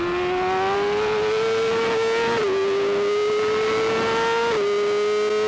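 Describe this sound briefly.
BMW S1000RR inline-four superbike engine running hard at high revs on a race lap.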